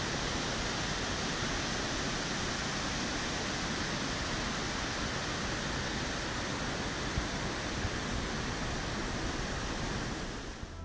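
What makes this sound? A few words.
waterfall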